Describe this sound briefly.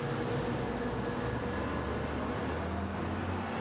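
Diesel locomotive of a Coaster commuter train running as the train passes on the curve.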